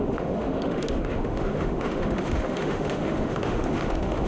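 Wind buffeting the microphone with small waves lapping against a sea kayak's hull, broken by scattered light clicks and splashes.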